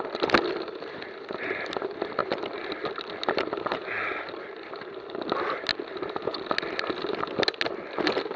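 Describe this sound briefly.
Mountain bike rattling over a rough dirt trail at low speed: frequent irregular clicks and knocks from the bike and its camera mount over a steady rushing noise.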